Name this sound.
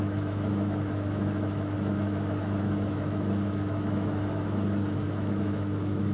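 lathe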